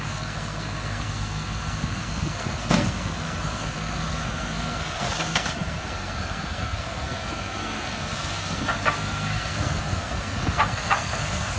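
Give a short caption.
Hyundai 140LC-9A excavator's diesel engine running steadily.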